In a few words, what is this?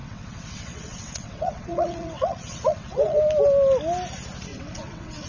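bird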